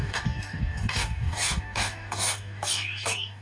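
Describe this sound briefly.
Short scraping and rubbing noises close to the microphone.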